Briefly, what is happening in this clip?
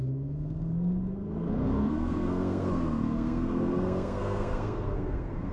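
The 5.0-litre V8 of a 2012 Hyundai Genesis R-Spec running on E85, heard from inside the cabin: a steady low cruise.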